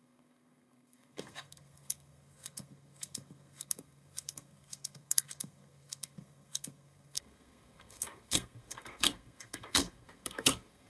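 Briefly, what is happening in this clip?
Hands working slime.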